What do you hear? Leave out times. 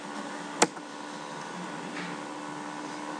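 A few separate computer keyboard key presses, sharp single clicks.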